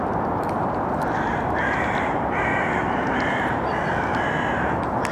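Crows cawing repeatedly in a quick run of short calls, starting about a second in, over a steady background hiss.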